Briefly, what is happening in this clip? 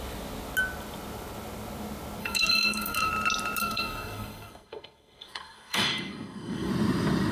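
Whipping cream poured into a saucepan.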